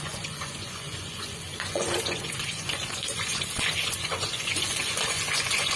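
Cauliflower florets frying in hot oil in a karahi: a steady sizzle that grows louder about two seconds in as more raw florets are dropped in, with a few light knocks as pieces land in the pan.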